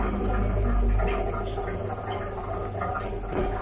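Low rumble of the recording phone or camera being handled and moved, then a single sharp click or tap about three and a half seconds in.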